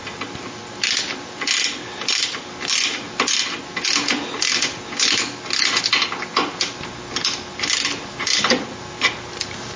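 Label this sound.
ratchet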